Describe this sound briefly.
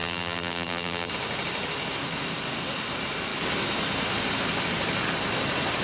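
Construction-site machinery noise.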